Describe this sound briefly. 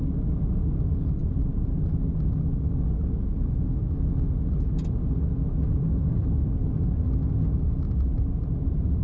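Car driving along a road: a steady low drone of engine and tyre noise.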